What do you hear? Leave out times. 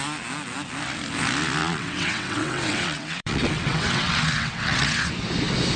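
Several motocross dirt bikes racing on a track, their engines revving up and down through the gears in rising and falling waves.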